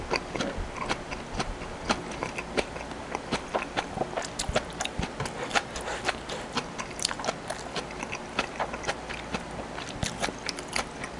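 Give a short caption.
Enoki mushrooms chewed right up against the microphone.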